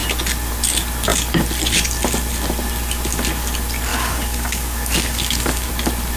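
A person chewing tatsuta-age, deep-fried chicken in ponzu sauce, close to the microphone in a steady rhythm, with small clicks and crunches, over a steady low hum.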